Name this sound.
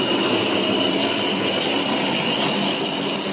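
peeling machine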